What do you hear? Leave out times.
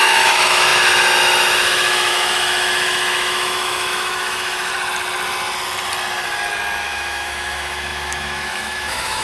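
Small electric motor of a Nikko Sea Racer RC speedboat running with a high-pitched whine.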